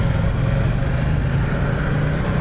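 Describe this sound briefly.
Ducati Diavel 1260's 1262 cc Testastretta V-twin under way at low speed.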